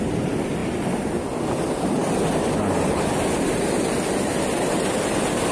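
Sea surf washing and breaking over shoreline rocks, a steady rush that swells a little about one and a half seconds in.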